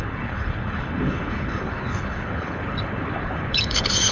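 Steady low rumble of distant highway traffic, with a brief high chirping sound near the end.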